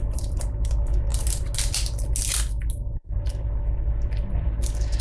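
Crinkling and rustling of a small clear plastic wrapper in irregular bursts as fingers handle a bobbin of thread, over a steady low hum. The sound drops out briefly about three seconds in.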